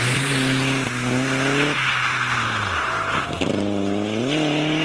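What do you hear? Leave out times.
Audi A4 quattro rally car driven hard on a snowy, muddy stage, its engine revving up and dropping back over and over through gear changes and lifts.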